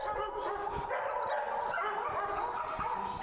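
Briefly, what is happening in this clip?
Several dogs barking and yipping over one another, with whines mixed in, in a continuous overlapping chorus.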